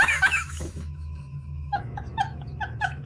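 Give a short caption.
A man laughing hard in loud, rhythmic bursts.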